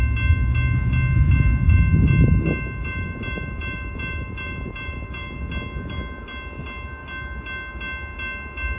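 A train passing on the BNSF line. Its low rumble is loudest about one and a half to two and a half seconds in, then eases off. Under it, a steady ringing tone pulses about three times a second.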